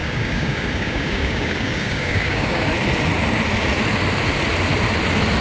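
Meepo Hurricane electric skateboard rolling fast on an asphalt path: a steady rush of wheel and wind noise that grows slowly louder.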